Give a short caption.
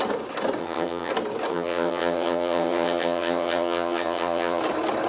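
Domestic electric sewing machine running in straight stitch, a steady motor hum with quick, even needle ticking. It is sewing a few stitches forward and a few back to secure a seam.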